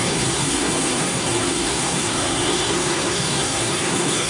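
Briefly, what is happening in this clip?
Homemade bandsaw sawmill cutting through a spruce log: its petrol engine runs steadily under load while the band blade saws through the wood with a steady, even rasp.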